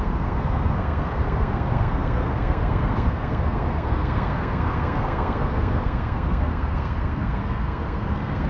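Steady road traffic noise: cars running along a busy multi-lane city avenue in a continuous wash of sound.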